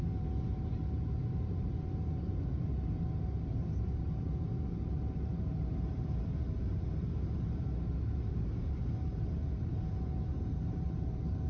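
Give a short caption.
Airliner cabin noise as the plane rolls along the ground: the jet engines run steadily under a loud, even low rumble, with a faint steady whine that comes and goes.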